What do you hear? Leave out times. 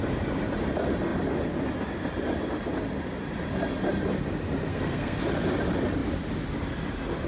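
Freight train rolling past, its car wheels clicking and rumbling over the rails in a steady stream.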